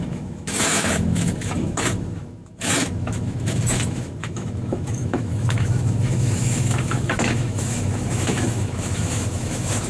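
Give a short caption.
Scattered small clicks and rustles of things being handled at a shop counter, over a steady low hum.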